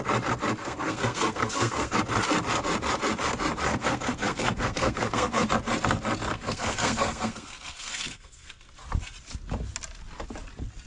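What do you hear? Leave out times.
Hand saw cutting through a wooden plank in fast back-and-forth strokes, in several runs broken by short pauses.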